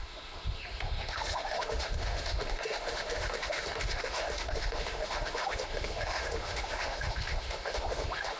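Liquid pouring and splashing steadily into a plastic tub of water, starting about one and a half seconds in. It is the strained soak water from catfish and chicken feed being added to the water.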